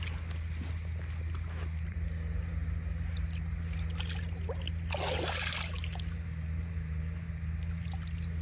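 Shallow lake water sloshing and trickling around a hand as a large common carp is released, with one short splash about halfway through, over a steady low rumble.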